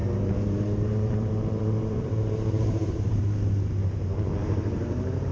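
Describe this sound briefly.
Motorcycle engine running at highway speed, its revs rising and falling several times as the rider accelerates and changes gear, over a steady low wind rumble.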